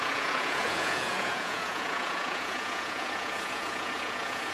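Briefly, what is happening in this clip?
Tractor engine running steadily behind its raised rotary tiller, loud, with a steady whine over the engine noise.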